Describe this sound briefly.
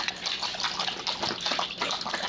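Two huskies lapping a milky drink from one small bowl, a fast, continuous run of wet lapping strokes.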